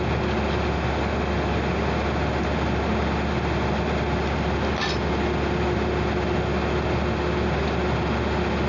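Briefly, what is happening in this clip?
Case 580L Turbo backhoe's turbo diesel engine running steadily.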